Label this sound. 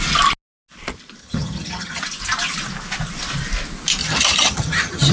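water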